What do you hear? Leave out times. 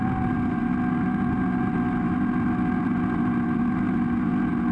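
Motorboat engine running steadily at speed, with a constant whine over the rush of water and wind.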